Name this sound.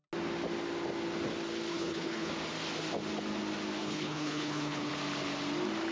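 outboard motor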